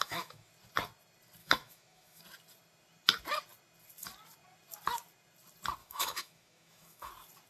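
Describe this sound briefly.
Kitchen knife cutting raw beef on a cutting board: irregular knocks of the blade against the board, with short pauses between cuts.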